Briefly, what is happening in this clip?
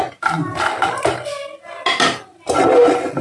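A spatula stirring and scraping fox nuts (makhana) being roasted in ghee in a nonstick pan, with light clicks and knocks of the spatula on the pan.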